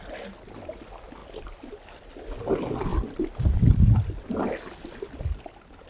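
Seawater washing and sloshing against shoreline rocks, swelling louder about two and a half to three and a half seconds in.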